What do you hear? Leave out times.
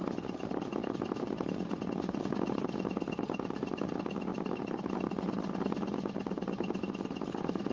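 Mini lathe running at slow speed, its milling attachment taking a full-depth cut in a single pass. It makes a steady, dense mechanical drone with a faint steady whine above it.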